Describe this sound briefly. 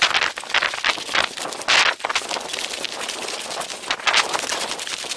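Running footsteps crunching on a frozen, snow-dusted field track, with clothing and gear rustling against the microphone.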